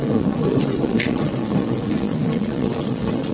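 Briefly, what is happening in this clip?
Wood fire crackling: logs burning with scattered small pops and snaps over a steady low rush of flame.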